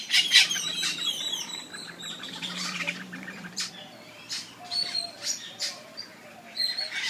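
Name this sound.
bird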